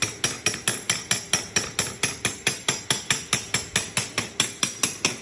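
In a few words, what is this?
arc welder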